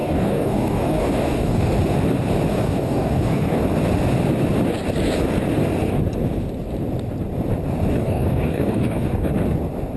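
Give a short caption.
Wind buffeting an action camera's microphone on a moving snowboarder, mixed with the rush of the board sliding over snow.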